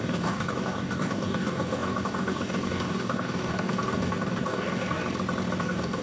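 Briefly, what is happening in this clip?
Suzuki GT185 two-stroke twin engine running steadily.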